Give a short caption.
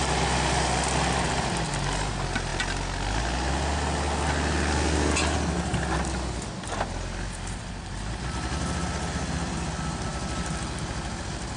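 Timberjack 1110D tracked forwarder's diesel engine running, its revs rising and falling several times as the machine works.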